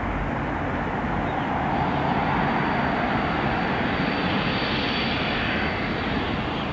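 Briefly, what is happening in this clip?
Boeing 787-8 airliner's Rolls-Royce Trent 1000 turbofan engines running as it turns onto the runway: a steady jet rumble.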